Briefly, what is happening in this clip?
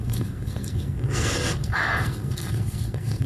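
Wet red clay paste squished and kneaded by hand in a plastic tub: irregular wet squelches and small pops.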